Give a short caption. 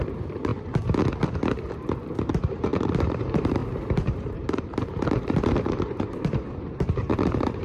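Fireworks display: aerial shells bursting in a dense, continuous barrage of bangs and crackles.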